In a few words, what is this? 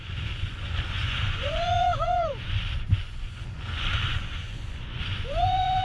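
skis on snow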